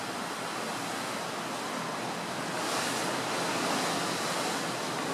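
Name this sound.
wind and waves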